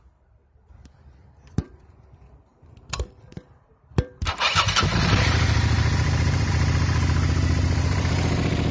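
A few sharp clicks, then a Suzuki SV650S's V-twin engine fires about four seconds in and settles into a loud, steady, loping idle through a Two Brothers Racing slip-on muffler.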